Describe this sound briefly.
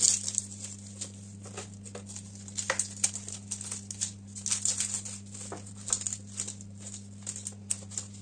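Knife cutting through the crisp, flaky crust of a baked börek on a parchment-lined tray: irregular bouts of crackling and crunching, with the baking paper crinkling. A steady low hum runs underneath.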